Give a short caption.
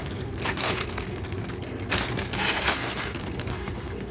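Clear plastic packet of small toy dinosaurs crinkling as it is handled, in irregular bursts.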